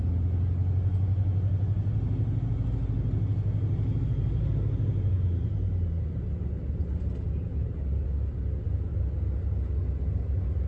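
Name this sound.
bus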